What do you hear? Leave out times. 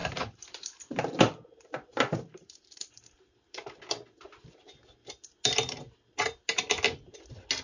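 Irregular metal clicks and clinks of a wrench working the bolts on a RotoPax fuel can's mounting plate, with tools set down on a wooden bench.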